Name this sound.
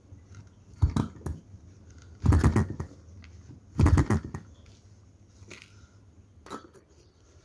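model engine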